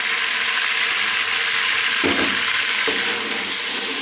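Ginger-garlic paste frying in hot oil with browned onions in an aluminium pot: a steady sizzle. A single short knock about two seconds in, from the ladle against the pot.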